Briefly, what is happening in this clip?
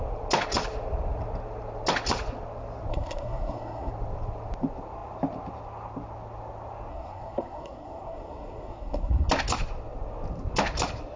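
Pneumatic nailer firing nails into pine boards.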